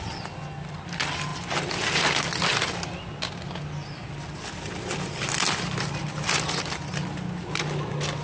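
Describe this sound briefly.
Hand pruning shears snipping small tea-bush branches: a series of sharp snips at irregular intervals.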